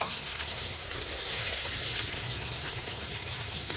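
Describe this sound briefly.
Besan-battered fish pieces deep-frying in hot oil in a steel pot: a steady sizzle, with a few light knocks as the pieces are turned.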